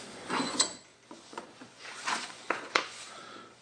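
Metal hand tools, a punch among them, being set down and handled on a wooden workbench: a few light knocks and clicks, one with a brief metallic ring, with handling rustle between them.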